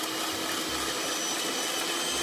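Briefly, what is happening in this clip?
Electric hand mixer running at a steady speed, its twin beaters whisking a thick cream batter in a bowl: an even motor whine over a whirring rush.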